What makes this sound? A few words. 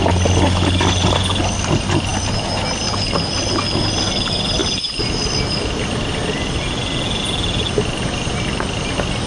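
wild boar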